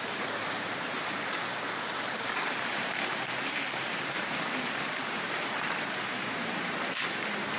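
Steady rushing of water, with brief rustles and knocks as woven plastic sandbags are handled and filled; the loudest knock comes about six and a half seconds in.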